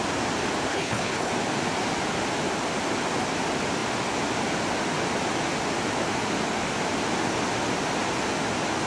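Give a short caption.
The Bhagirathi, the upper Ganga at Gangotri, rushing past in a steady, unbroken torrent of water noise.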